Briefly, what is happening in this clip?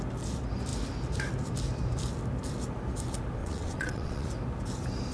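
Razor scraping through beard stubble in short, irregular strokes, over a steady low hum.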